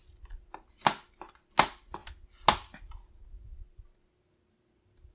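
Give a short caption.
Sliding-blade paper trimmer cutting printed sticker paper.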